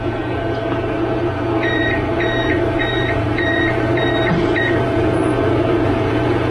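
CyberPower 450VA UPS on battery beeping six times in quick succession, about one and a half seconds in, over the steady hum of two running Anet ET4 3D printers. The owner takes this beeping as the UPS warning that two printers draw more current than it is designed to sustain in backup mode.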